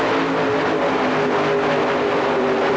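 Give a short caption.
Supercharged engine of a super modified two-wheel-drive Ford Ranger pulling truck running hard under load as it drags the weight-transfer sled down the track.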